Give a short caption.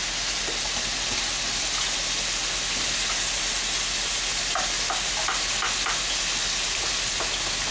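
Diced ham and scallions sizzling steadily in oil in a frying pan.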